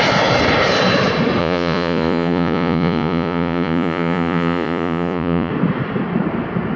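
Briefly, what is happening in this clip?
Four-engined Avro RJ85 jet airliner taking off.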